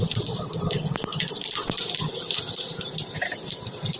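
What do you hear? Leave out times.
Hot oil in a small pan crackling and popping as the seeds and dal of a South Indian tempering fry.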